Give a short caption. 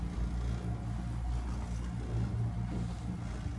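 Boat's outboard motor running steadily at trolling speed, with indistinct voices over it.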